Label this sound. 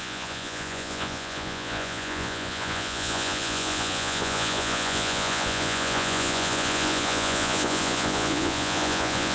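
steam train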